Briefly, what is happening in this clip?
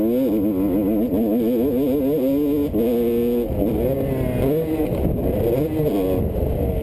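Motocross dirt bike engine under race load.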